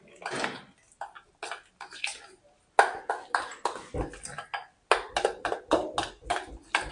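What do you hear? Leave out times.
Spoon beating gram-flour batter in a bowl.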